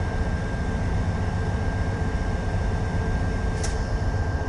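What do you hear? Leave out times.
GE P42DC Genesis locomotive's V16 diesel running while the locomotive stands still.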